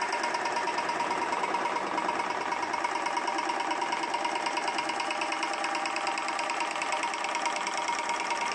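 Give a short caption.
Huxtable hot air (Stirling) engine running steadily, with a fast, even mechanical rhythm from its piston and crank.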